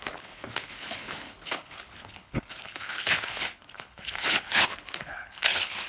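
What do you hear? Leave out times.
Grey duct tape being slit with a knife and ripped off a cardboard box: a string of irregular rasping tears with crinkling and scraping in between.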